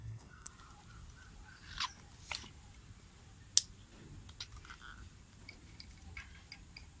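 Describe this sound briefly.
Irregular clicks, knocks and light scrapes of a metal tape measure and its homemade bolted-on steel attachment being handled and turned over in the hands.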